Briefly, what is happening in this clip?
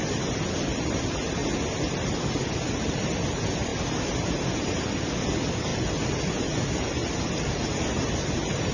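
River water spilling over a low concrete weir, rushing steadily and evenly.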